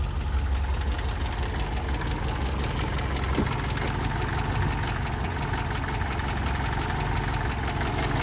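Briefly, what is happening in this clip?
1972 MGB's 1.8-litre B-series four-cylinder engine idling steadily.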